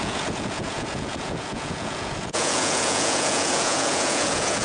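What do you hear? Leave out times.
Refrigeration condensing unit running steadily, its rebuilt compressor and condenser fan giving a constant mechanical hum.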